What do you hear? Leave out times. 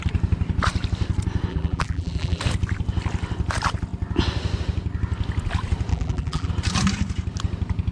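Hands splashing and sloshing in shallow muddy water while feeling for pearl spot fish, with irregular splashes throughout. A steady low drone runs underneath.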